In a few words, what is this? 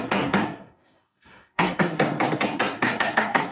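pin nailer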